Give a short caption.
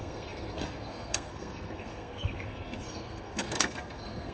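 Irregular knocks and clunks, about a dozen of them, as a canvas cover is pulled off a small aluminum fishing boat and gear in the metal hull is shifted and bumped. Faint bird chirps sound behind.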